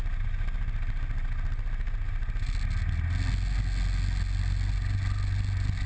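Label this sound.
ATV engine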